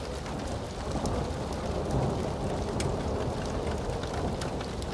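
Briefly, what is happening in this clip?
Rain falling steadily in a thunderstorm, with thunder rumbling low underneath and swelling at times.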